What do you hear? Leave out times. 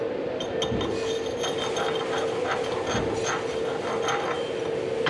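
Chipping hammer knocking and scraping slag off a flux-cored (E71T-8) fillet weld on steel plate: a scattered series of light clinks and scrapes over a steady hum.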